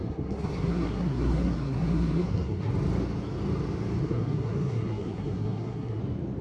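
City road traffic: a steady low hum of engines, with a vehicle passing that swells to its loudest between about a half and three seconds in, then eases back.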